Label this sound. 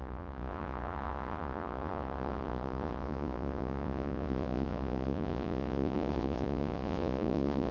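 car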